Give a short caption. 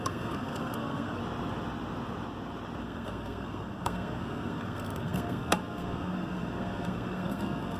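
Scattered small clicks and light scraping of a test-light probe and small screwdriver prying at a melted fuse holder on a car amplifier's circuit board, over steady background noise.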